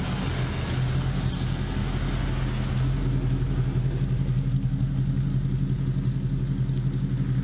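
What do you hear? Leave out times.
Chrysler 300 SRT8's 6.1-litre Hemi V8 through a Solo Performance street race cat-back exhaust, idling steadily with a deep, even exhaust note.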